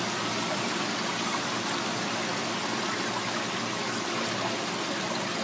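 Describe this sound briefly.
Steady rush of running, bubbling water in a live seafood tank, with a faint steady hum beneath.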